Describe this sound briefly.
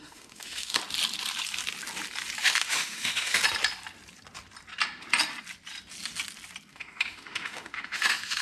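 Plastic wrap crinkling and crackling as it is cut with scissors and peeled off aluminum wagon parts.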